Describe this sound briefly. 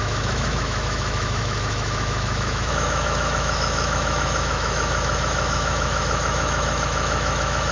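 Proton Saga engine idling with a steady high-pitched whine from its accessory drive belts, a noise the owner traces to a loose power steering belt.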